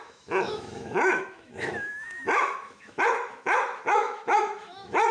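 A pet dog barking over and over, about nine barks, coming quicker in the second half.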